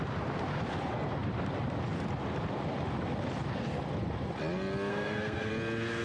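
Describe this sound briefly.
Yamaha Jog ZR Evolution scooter engine running while the scooter is ridden, under steady noise from wind and the road.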